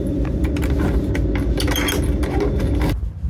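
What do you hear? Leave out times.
Keys jangling with several sharp metallic clicks as a front door's deadbolt is locked with a key.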